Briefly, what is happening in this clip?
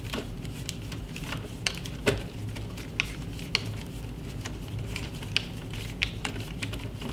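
Scattered light clicks and taps of screws and a plastic TV stand bracket being handled and taken off the back of an LED TV, over a steady low hum.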